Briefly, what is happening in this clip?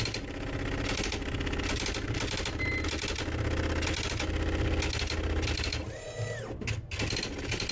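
Dot-matrix impact printer printing.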